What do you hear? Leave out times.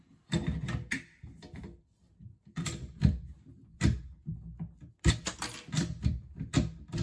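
Sharp metallic clicks and clacks of a magazine being pushed into and pulled out of a bolt-action rifle chassis's magazine well, in several quick runs.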